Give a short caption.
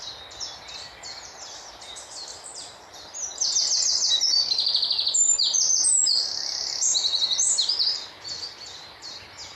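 Woodland songbirds singing.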